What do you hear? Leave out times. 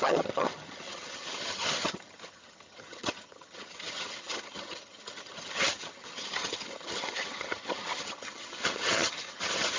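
Nylon stuff sacks and backpack fabric rustling and swishing as gear is handled and packed.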